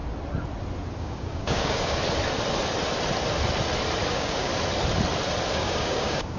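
Steady rush of running water from a shallow reflecting pool, starting abruptly about one and a half seconds in and cutting off suddenly near the end, over quieter outdoor background.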